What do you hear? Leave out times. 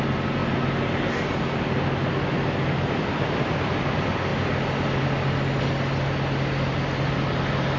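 Steady, even hum of idling diesel semi trucks, a constant low drone with no change.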